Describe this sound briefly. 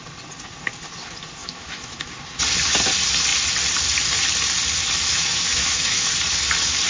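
Chicken pieces deep-frying in a pot of hot oil: a steady dense sizzle with scattered crackles and pops.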